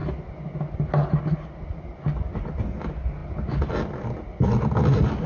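Handling noise of wires and small connectors being pushed up through a slit rubber grommet in a Jeep's floor pan from underneath: scattered light clicks, one sharp knock nearly a second in, and a burst of scraping and rustling about four seconds in.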